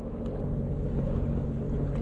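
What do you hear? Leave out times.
Steady low rumble with a faint even hum from a Sea-Doo Fish Pro fishing jet ski idling while drifting, mixed with wind buffeting the microphone.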